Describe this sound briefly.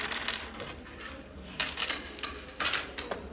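Oware counters clicking as they are dropped one by one into the pits of a wooden oware board, in quick runs of sowing moves.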